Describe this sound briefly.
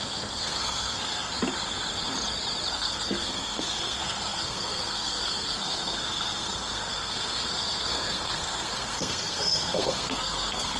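Insects trilling in a steady chorus, a high, fast-pulsing buzz that never stops.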